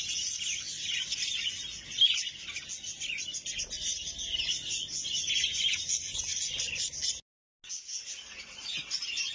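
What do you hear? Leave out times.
A flock of budgerigars chattering and warbling, a dense, continuous stream of high chirps.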